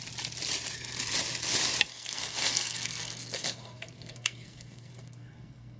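Clear plastic bag crinkling and rustling in irregular bursts as a heavy resin statue piece is worked out of it, dying down about two-thirds of the way through, with a couple of sharp clicks.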